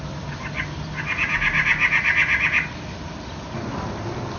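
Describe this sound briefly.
A bird calling.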